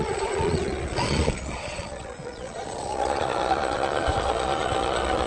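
Electric motor and geartrain of a 1/10-scale RC crawler truck whining steadily as it drives through shallow muddy water, setting in about two and a half seconds in.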